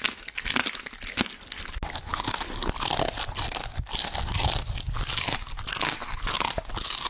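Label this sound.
dog chewing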